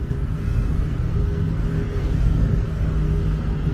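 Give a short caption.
Steady low rumble of road traffic passing along a town street.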